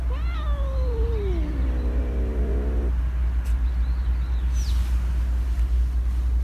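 A cat gives one long meow that starts high, slides down in pitch, holds low and then stops abruptly, over a steady low rumble.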